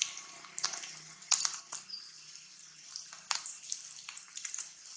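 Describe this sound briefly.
Rain dripping on forest leaves: irregular drops and ticks over a steady hiss.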